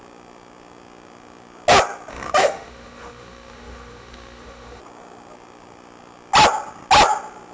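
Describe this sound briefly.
A dog barking.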